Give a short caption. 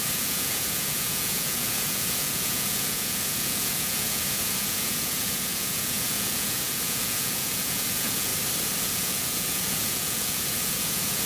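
A TRUMPF TRUMATIC L3030 CO2 laser cutting machine running while it cuts sheet metal: a steady hiss with a faint high whine that does not change.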